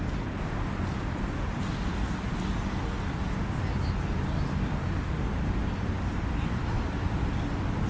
Sitting in the grass at Acacia Park, cars and normal human interaction can be heard. Recorded with ZOOM H4N Pro with a dead cat.